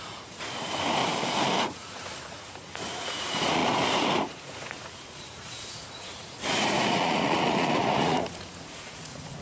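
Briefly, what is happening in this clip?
Three long breaths blown into a dry grass tinder bundle around a char cloth ember to bring it to flame, each a rushing hiss. The third is the loudest and longest.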